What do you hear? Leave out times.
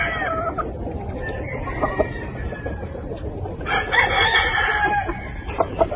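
Gamefowl roosters crowing several times in long calls, with clucking from the flock in between.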